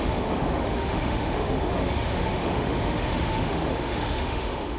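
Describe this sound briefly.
SBB double-deck passenger train passing close by at speed: a loud, steady rush of wheels on rails and moving air that cuts in abruptly.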